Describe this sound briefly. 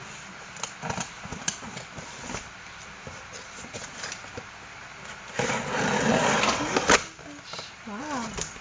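A taped cardboard shipping box being opened with scissors and hands: scattered small clicks and taps.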